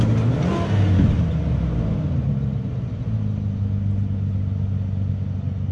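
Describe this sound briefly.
Four-wheel-drive vehicle's engine working a rough off-road climb, its revs rising and falling again and again.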